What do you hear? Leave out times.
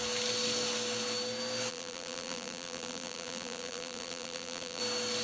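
A few knocks.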